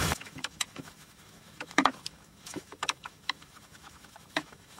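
Scattered light clicks and taps as a screwdriver is set into and turned in the screws of an electric impact wrench's plastic housing, with the tool being handled on the bench.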